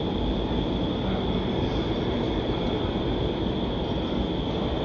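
Vertical wind tunnel's fans running: a steady low rumble of rushing air with a constant high whine above it.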